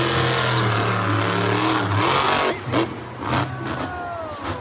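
A monster truck's engine revving hard amid loud arena noise. From about two and a half seconds in there are several sharp knocks.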